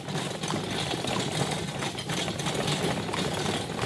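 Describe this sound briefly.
A carriage horse's shod hooves clip-clopping steadily on paving and cobblestones as it pulls the carriage, with people's voices mixed in.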